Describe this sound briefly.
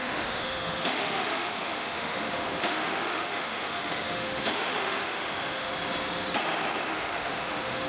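A CNC punch press working steel plate.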